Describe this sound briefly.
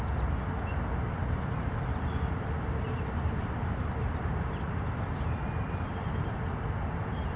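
Steady low rumbling noise throughout, with faint high bird chirps now and then.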